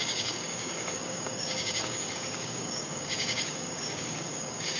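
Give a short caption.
Night insects chirping.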